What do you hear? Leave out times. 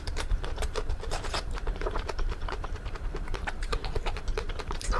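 Close-miked biting and chewing of a frozen ice cream bar with a crisp coating: an irregular string of sharp crunches and crackles.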